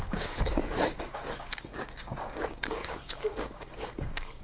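Close-up eating sounds: people biting and chewing food, with irregular wet smacks and short crunchy clicks.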